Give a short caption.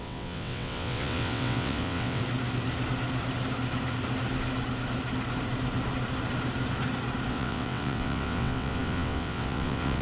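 Claas Lexion combine harvester running as it cuts winter barley, a steady engine and threshing drone.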